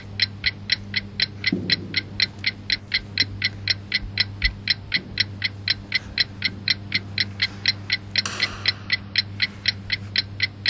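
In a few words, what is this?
clock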